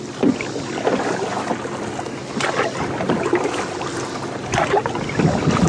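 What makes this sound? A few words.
canoe paddle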